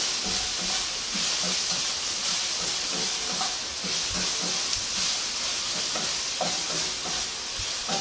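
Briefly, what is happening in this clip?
Okra and spicy peppers sizzling steadily in hot oil in a stainless steel skillet as they are stir-fried with a wooden spatula, which knocks and scrapes against the pan now and then.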